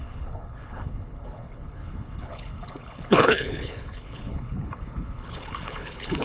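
Water lapping and gurgling against the side of a small wooden boat as a man swims and dives close beside it. A short splash comes about three seconds in, and a smaller one near the end.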